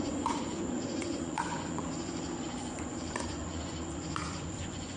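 Pickleball rally: four sharp pops of paddles striking the hollow plastic ball, one to two seconds apart. Behind them is a steady drone of night insects.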